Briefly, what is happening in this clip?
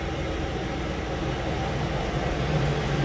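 Low, steady rumble of a running vehicle engine whose pitch shifts a little.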